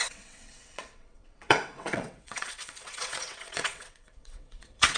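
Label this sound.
kitchen utensils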